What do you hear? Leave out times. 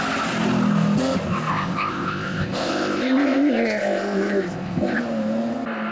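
BMW M3 E36's straight-six engine revving hard while its rear tyres squeal and skid as the car drifts through the corners. The engine pitch climbs and drops again and again with the throttle.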